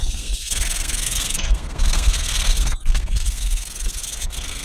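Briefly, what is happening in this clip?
Sandpaper rubbed back and forth by hand over the body-filler patches on a barber's chair base, a scratchy hiss that swells and fades with each stroke.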